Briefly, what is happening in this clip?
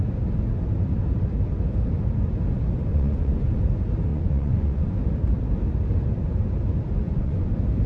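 A car cruising at highway speed, heard from inside the cabin: a steady, low rumble of road and wind noise.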